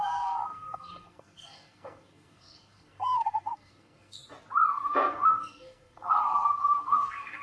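Zebra dove (perkutut) cooing: about four phrases, each a held note that breaks into a rapid stutter of short notes, the last phrase drawn out for about two seconds. Short high chirps from small birds sound between the phrases.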